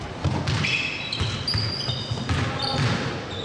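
A basketball being dribbled on a hardwood gym floor, thudding repeatedly, with many short high-pitched squeaks of sneakers on the court during play.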